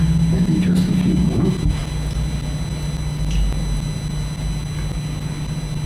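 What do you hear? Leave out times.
Grapes dropped into a glass blender jar and the jar handled on the table, giving a few light knocks and clatters.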